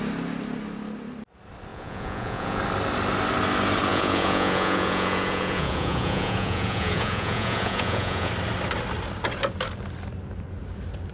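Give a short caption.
A motor vehicle engine on the road.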